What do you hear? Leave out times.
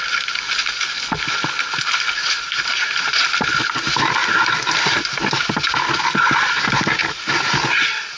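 Mountain bike descending a rough, wet, rocky trail: a steady rush of tyres over dirt, broken all the way through by irregular knocks and rattles as the bike hits roots and stones, picked up by a camera mounted on the bike.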